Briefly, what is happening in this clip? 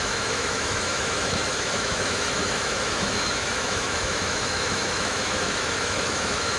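Bissell PowerForce Compact bagless upright vacuum running steadily, its hose sucking up loose popcorn off a board into the dust cup.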